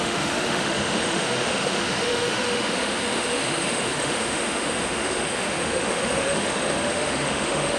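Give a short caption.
Class 390 Pendolino electric train running along the platform, a steady loud rumble of wheels on rail.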